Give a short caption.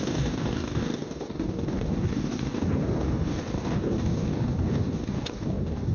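The Saito 1.25 four-stroke glow engine of a Midwest Citabria RC plane runs steadily on the ground. Its revs change a few times as the throttle is moved.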